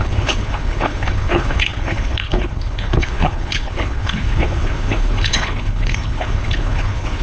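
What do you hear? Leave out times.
A person eating, with chewing and mouth sounds in a dense run of short clicks and smacks over a steady low hum.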